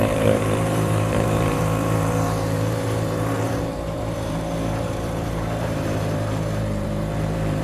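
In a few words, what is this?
outboard motor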